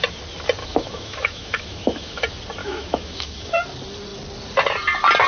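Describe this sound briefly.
Cross-shaped lug wrench working on a car's wheel nuts during a tyre change: a string of sharp metallic clinks, irregularly spaced.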